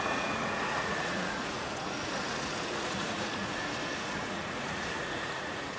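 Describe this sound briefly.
Steady rushing of wind and sea water, with a faint low hum underneath.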